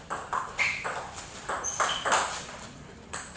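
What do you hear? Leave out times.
Table tennis rallies: the celluloid-type ball clicking off the paddles and the table in quick back-and-forth exchanges, in several runs separated by short pauses between points.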